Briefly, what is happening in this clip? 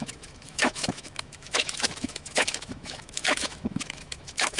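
Sped-up food-prep handling sounds: rapid clicks and clacks with bursts of plastic wrapper crinkling and tearing, as string cheese sticks are unwrapped and laid in a dish.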